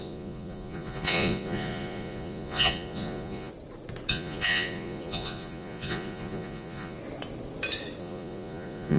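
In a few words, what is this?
cutlery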